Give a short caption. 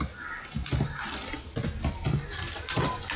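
Typing on a computer keyboard.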